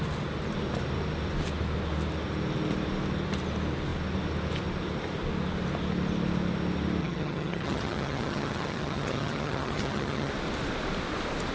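An engine running steadily under a continuous hiss of rain, the engine stopping about seven and a half seconds in while the rain hiss carries on.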